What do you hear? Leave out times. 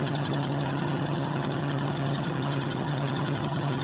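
Ford 8N tractor's four-cylinder flathead engine running steadily at idle, freshly started for the first time after years of sitting.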